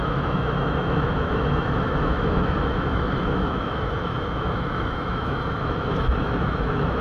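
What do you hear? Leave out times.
Motorcycle engine running steadily at cruising speed, with wind and road noise over the microphone.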